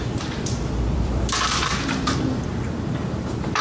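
A carrom striker being set down and tapped on the board: a click at the start, a quick cluster of clicks about halfway through, and a sharper, louder click near the end as it is placed on the baseline.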